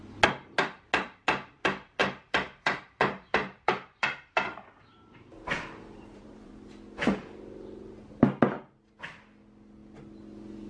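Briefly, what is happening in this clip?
A rubber mallet knocking solid-wood cot parts together during assembly. First a few knocks.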